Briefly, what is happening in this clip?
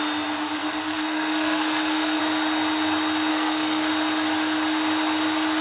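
Electric drill mounted in a homemade wooden drill press, running with a steady whine and no change of pitch.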